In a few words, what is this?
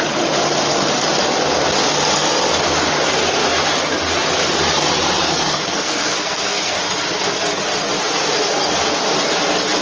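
toy train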